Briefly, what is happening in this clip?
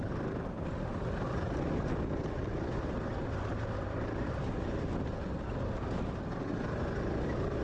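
Dirt bike engine running under load while being ridden, a loud, steady noise without breaks.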